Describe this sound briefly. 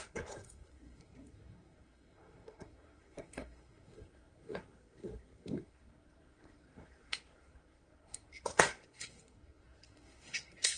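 Scattered clicks and taps of the small metal and plastic parts of a butane micro torch being handled and fitted back together.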